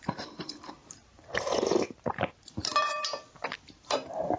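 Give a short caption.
Close-miked eating of wonton soup.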